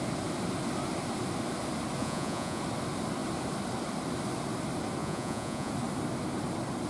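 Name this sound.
ocean waves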